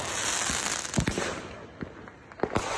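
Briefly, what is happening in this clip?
Consumer aerial fireworks bursting overhead: several sharp bangs.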